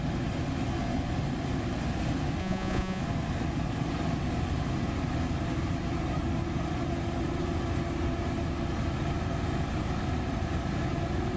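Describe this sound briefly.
Hamm 3410 padfoot single-drum roller's diesel engine running steadily under load as the roller drives up steel ramps onto a truck bed, a constant drone with a steady whine over it.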